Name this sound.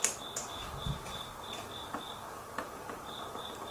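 cat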